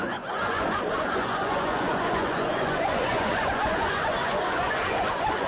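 Studio audience laughing loudly in one long, unbroken laugh that holds steady for several seconds.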